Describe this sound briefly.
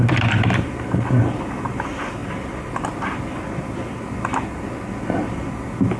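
Computer keyboard keystrokes and mouse clicks: scattered single clicks and short quick runs of typing as numbers are entered on the numeric keypad.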